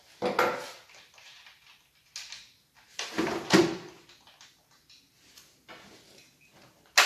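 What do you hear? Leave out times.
Handling noises as the side cover, bar and chain come off a Husqvarna 445 II chainsaw on a wooden bench: a string of separate clunks and knocks of plastic and metal parts.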